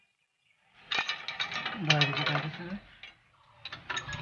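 Open-end spanner clicking and clinking against steel nuts as the gear lever mounting nuts on a tractor gearbox cover are tightened. The clicks come in short irregular runs, starting about a second in, pausing briefly and picking up again near the end.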